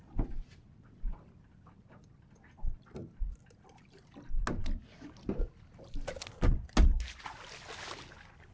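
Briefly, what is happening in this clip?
Knocks and thumps against a small fishing boat's hull and gunwale as a conger eel is unhooked and handled over the side.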